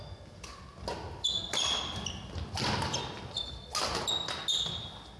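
Badminton rally: rackets striking the shuttlecock with sharp cracks about five times, with sneakers squeaking briefly on the hardwood court between hits, echoing in the large gym.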